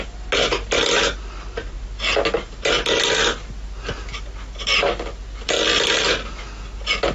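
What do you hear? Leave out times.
Stainless-steel pet bowls clattering and scraping on a wooden floor in irregular bursts.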